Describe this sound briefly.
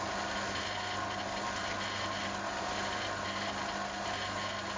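A few faint light clicks of small metal parts being handled.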